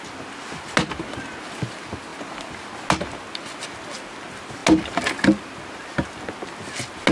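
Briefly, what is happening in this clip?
Hand axe chopping and splitting firewood.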